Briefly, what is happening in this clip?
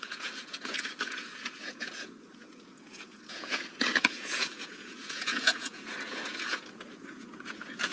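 Chewing and the crinkle and scrape of a cardboard Big Mac box being handled while the burger is eaten, in irregular crackly clicks.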